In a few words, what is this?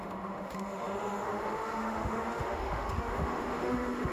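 e-bike motor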